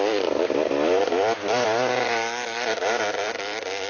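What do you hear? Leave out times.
KTM 300 XC-W two-stroke single-cylinder dirt bike with a full FMF exhaust, revving hard and repeatedly as it ploughs through deep snow, the engine note rising and falling over and over.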